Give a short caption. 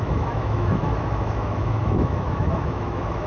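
Moving passenger train heard from on board: a steady low running rumble with a few faint knocks.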